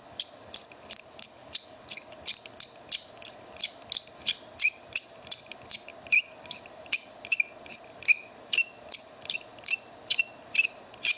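Hand pin vise with a 1/16-inch bit drilling into a plastic miniature: a regular scratchy squeak about three times a second as the bit is twisted into the plastic, over a faint steady hum.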